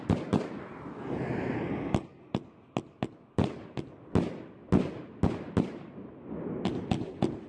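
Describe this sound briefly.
A 36-shot fireworks cake firing: a rapid, uneven series of sharp bangs, launch thumps and bursting reports, with hissing between them.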